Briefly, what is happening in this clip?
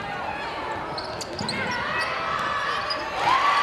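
Live gym sound of a basketball game: a basketball bouncing on a hardwood court, sneakers squeaking, and spectators' voices and shouts.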